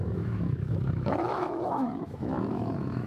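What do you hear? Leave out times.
Lions growling and snarling at a kill as they feed, a deep, loud and nearly unbroken rumble with no pauses.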